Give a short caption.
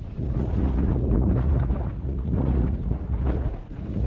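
Mountain bike descending a rough dirt trail, heard from a helmet camera: wind rushing over the mic, tyres rolling over dirt and roots, and the bike rattling and knocking over the bumps.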